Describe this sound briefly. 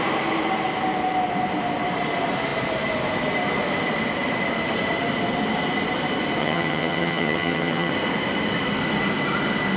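London Overground Class 378 electric train running into the platform and slowing, with dense wheel and track noise.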